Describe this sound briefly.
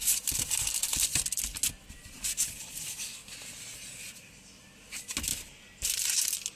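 Hands handling a leather sunglasses case and a plastic-wrapped cleaning cloth: irregular bouts of plastic crinkling and rustling, with a few sharp clicks and soft knocks in between.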